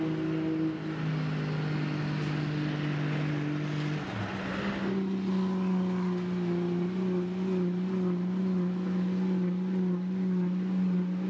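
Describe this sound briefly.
Pickup truck engines at full throttle pulling a weight-transfer sled.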